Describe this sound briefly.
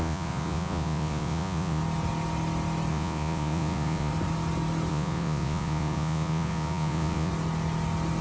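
A motorboat's engine running steadily under way: a constant drone with a strong held tone over rushing noise.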